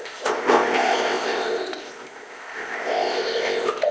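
A plastic toy sled sliding over carpet with a rough, steady hiss for about a second and a half, with a brief click near its end, then a baby's drawn-out vocalizing cry near the end.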